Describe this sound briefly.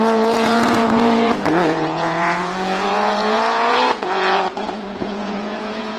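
Tuned Mitsubishi Lancer Evolution's turbocharged 4G63 four-cylinder engine at full throttle on a hillclimb. The engine note climbs in pitch through each gear and drops at every shift and every lift for the corners.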